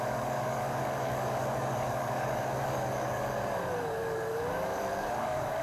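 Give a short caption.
WLToys V262 quadcopter's motors and propellers whining steadily, heard up close from a camera strapped to its frame.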